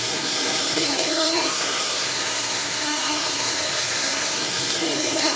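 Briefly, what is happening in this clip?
Benchtop thickness planer running with dust extraction as oak strips pass through, a steady motor whine over the cutting noise.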